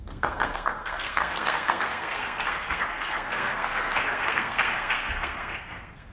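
Small audience applauding, starting about half a second in and dying away near the end.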